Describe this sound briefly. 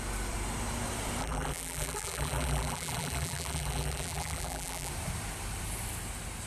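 Double-decker diesel coach pulling away.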